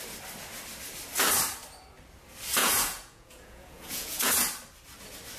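Pneumatic pin nailer firing three times, about a second and a half apart, driving pins into MDF; each shot is a sharp crack with a short hiss of air.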